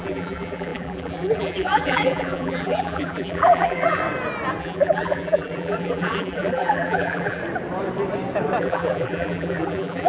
Domplatz, Salzburg, Österreich - Raumton Domplatz
Etwas Näher. Die Besucher der Messe verabschieden sich vor der Kirche.
Salzburg, Austria, April 2007